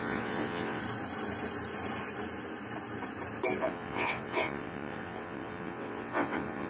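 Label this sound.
pots and utensils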